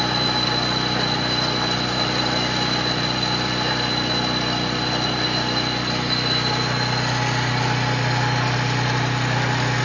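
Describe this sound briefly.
Kalamazoo 8C horizontal metal-cutting band saw running steadily, its blade sawing through 1/4 inch wall steel square tubing. A steady motor hum.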